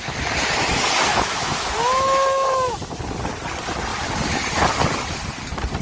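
Shallow surf washing up the sand with wind buffeting the microphone. A little over one and a half seconds in, one held tone sounds for about a second.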